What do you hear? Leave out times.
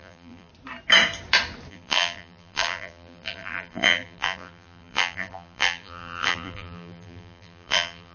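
Spoon clinking against a glass bowl as thick, creamy food is stirred and scooped: a string of sharp single clinks.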